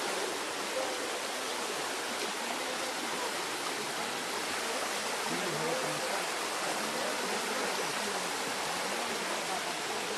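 Floodwater rushing fast and turbulent over a road it has broken through: a steady, unbroken rush of churning water.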